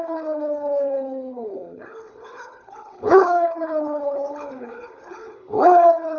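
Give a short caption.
Basset hound howling again and again.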